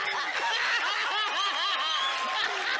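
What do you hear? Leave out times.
A group of people laughing loudly and heartily together, several voices overlapping in repeated bursts of laughter.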